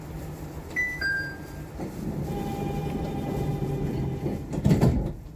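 Nippori-Toneri Liner car at a station: a two-note door chime, then the sliding doors running shut with a steady hum, closing with a loud thud about four and a half seconds in.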